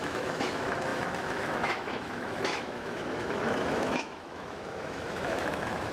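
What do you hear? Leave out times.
Steady background rumble of a crowd of passengers walking along a covered metal gangway, with a few scattered knocks and clunks of footsteps and luggage.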